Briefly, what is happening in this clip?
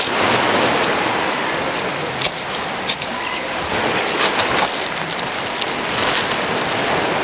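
Hands scraping and smoothing gritty soil in a raised garden bed close to the microphone: a steady crackly rustle with many small clicks.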